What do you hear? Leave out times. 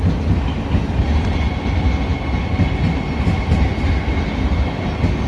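Rhein-Ruhr-Xpress double-deck electric multiple unit (Siemens Desiro HC) running past on the tracks.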